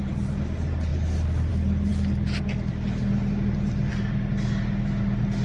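Organic fertilizer plant machinery running with a steady low hum, with a brief scrape or clatter about two seconds in.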